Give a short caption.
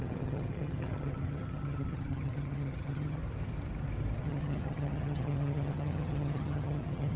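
Street traffic with motor car engines running, a steady low rumble.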